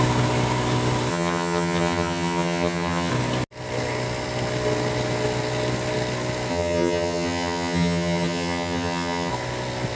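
A steady low mechanical drone, like a motor or engine running, holding one pitch throughout. It cuts out for an instant about three and a half seconds in.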